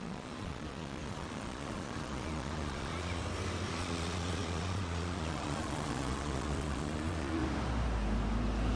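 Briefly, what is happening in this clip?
Road traffic on an adjacent city street: a steady wash of passing cars and buses.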